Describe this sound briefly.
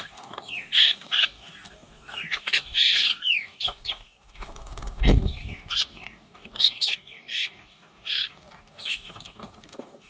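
Birds at a feeding table, mynas among them: repeated bouts of harsh chattering calls.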